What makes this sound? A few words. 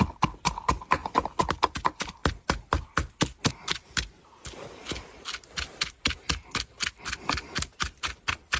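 knife chopping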